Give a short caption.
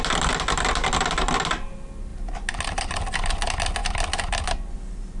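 Typing comparison in short stretches of rapid keystrokes with brief pauses between them, switching between two keyboards: the 1975 Decision Data 8010 with Honeywell (Micro Switch) dual-magnet Hall effect linear switches and large keycaps, which give a deep clack, and a board with Ace Partec Hall effect linear switches.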